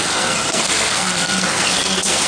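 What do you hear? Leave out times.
Goat meat, peas and tomatoes sizzling and simmering in a non-stick frying pan while a wooden spoon stirs and scrapes through them. The spoon knocks lightly against the pan now and then.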